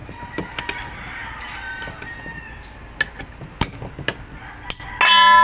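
Stainless steel mixing bowl being worked with a wooden spatula: a few light knocks and taps, then about five seconds in a loud clang that leaves the bowl ringing with a bell-like tone that slowly fades.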